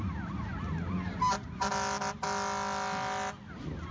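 Fire engine siren wailing up and down rapidly, then a loud air horn blast of nearly two seconds, broken once by a brief gap.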